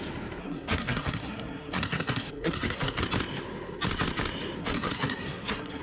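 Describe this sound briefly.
Palmetto State Armory AR-15 pistol fired in quick strings of semi-automatic shots, several fast shots to a string with short pauses between, about eight strings in all.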